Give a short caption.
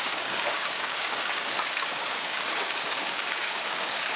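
Hail and heavy rain falling hard on the ground, a dense, steady hiss of countless small impacts with no let-up.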